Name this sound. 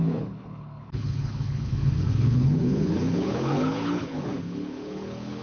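truck engine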